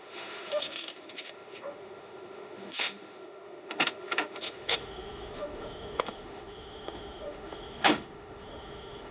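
Car keys jangling as they are handed over, then a car door clunking shut. A few clicks follow, then a repeating high beep, about one and a half a second, over a low rumble, and a second door slams shut.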